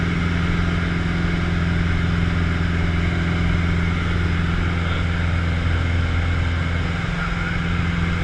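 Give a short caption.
Piper Warrior's four-cylinder piston engine and propeller droning steadily in cruise, heard inside the cockpit cabin with a low, even hum and airflow noise.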